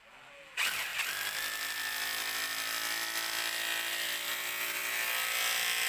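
Corded three-mode rotary hammer drill starting suddenly about half a second in and running steadily at full speed as it bores a hole into the wall.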